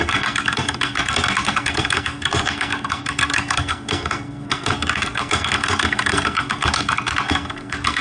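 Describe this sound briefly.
Typing on a compact mechanical keyboard with linear red switches.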